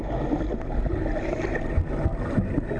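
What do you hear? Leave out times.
Swimming-pool water splashing and lapping at the overflow gutter grate.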